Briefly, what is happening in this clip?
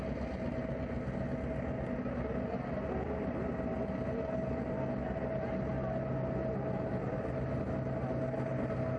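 P class diesel-electric locomotive running light, its diesel engine running steadily with a steady high whine over it. It gets a little louder as the locomotive draws near.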